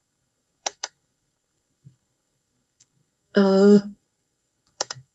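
A few light computer clicks, two about half a second in and one more near the end, with a short hummed vocal sound from a woman between them.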